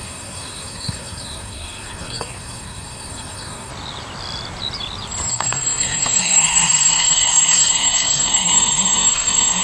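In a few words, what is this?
RC plane motor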